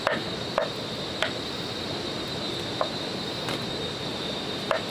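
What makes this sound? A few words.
knocks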